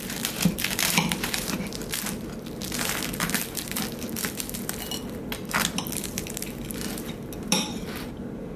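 Crusty bánh mì baguette crackling and crunching as a knife saws through it and the halves are pulled apart, with the knife scraping and clinking on the plate.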